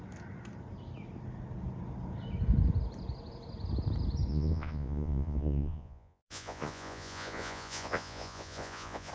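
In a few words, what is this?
footsteps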